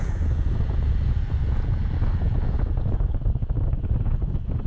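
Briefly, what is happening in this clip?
Motorcycle on the move, its engine running under heavy wind buffeting on the microphone.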